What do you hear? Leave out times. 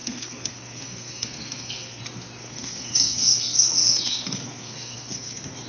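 Maine Coon kitten and toy poodle puppy wrestling on a hardwood floor.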